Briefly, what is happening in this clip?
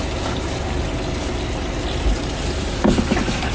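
Scattered knocks, bumps and scrapes of gear being handled as an ice chest is emptied, over a steady low rumble.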